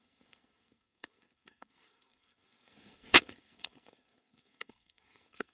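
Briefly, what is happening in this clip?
Dry wood cracking and snapping as a wood fire is being lit: a stretch of irregular crackles and knocks.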